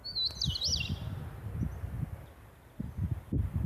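A bird gives one short, warbling chirp about half a second in, over an irregular low rumble that grows louder near the end.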